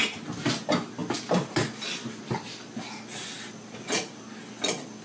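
Plastic cat-flap clacking against its frame again and again as it swings behind a cat squeezing through. The clacks come quickly for about two seconds, then thin out to a few single knocks.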